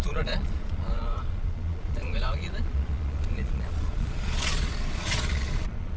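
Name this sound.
car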